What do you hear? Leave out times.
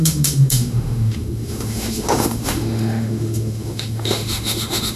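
Tools being handled in a nylon tool pouch: light clicks, rubs and rustles as screwdrivers, bits and a pencil are moved about.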